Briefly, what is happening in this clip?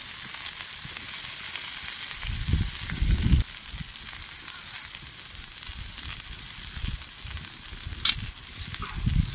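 Chicken pieces and köfte meatballs sizzling on a fire-heated stone slab, a steady hiss throughout.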